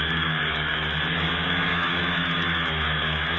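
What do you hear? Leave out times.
Tricopter's electric motors and propellers whining loudly, the pitch rising and falling with the throttle.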